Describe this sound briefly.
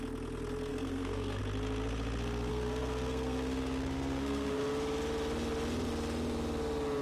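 VW Rabbit's 1.6-litre turbodiesel four-cylinder heard right at the air intake.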